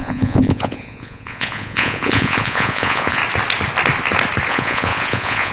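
A brief laugh and a sharp thump, then clapping from the audience and panel that starts about a second in and carries on steadily.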